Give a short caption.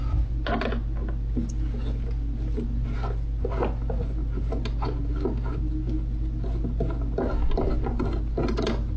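Light scattered clicks and scrapes of a hand hex driver working the 5 mm hex bolts on a motorcycle's plastic deflector panel.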